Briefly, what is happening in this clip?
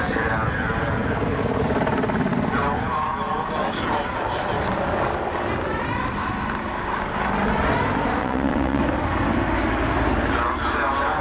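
AH-64D Apache attack helicopter flying a display, its rotor and twin turboshaft engines running loudly and steadily. The engine note slides down and back up in pitch as the helicopter passes and turns.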